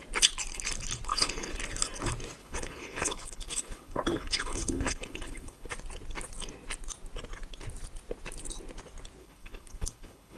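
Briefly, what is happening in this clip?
Close-miked chewing of spicy tteokbokki rice cakes: a steady run of wet mouth clicks and smacks.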